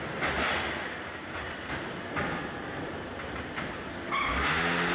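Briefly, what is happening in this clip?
Zenith 940 concrete paving-block machine cycling.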